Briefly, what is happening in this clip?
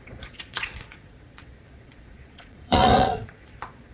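A spoon stirring thick soup in a pot, and tortellini being scraped from a glass bowl into it, with small clinks.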